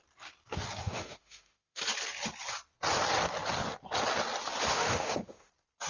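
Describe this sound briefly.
Thin plastic bags rustling and crinkling in several separate bursts as they are handled and pushed into a refrigerator, with brief silent gaps between the bursts.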